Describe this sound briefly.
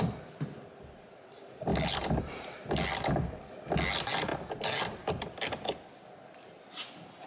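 Steering-wheel retaining bolt being worked out of the steering column by hand: a run of short metallic scraping rasps.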